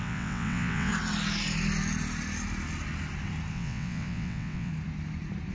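Motor vehicle traffic: a steady low engine hum, with a vehicle passing that swells and fades about one and a half seconds in.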